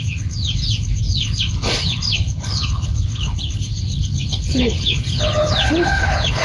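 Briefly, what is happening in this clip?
Birds chirping.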